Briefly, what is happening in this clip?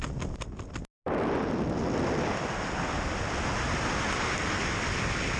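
Loud wind buffeting the microphone of a skydiver's hand-held camera.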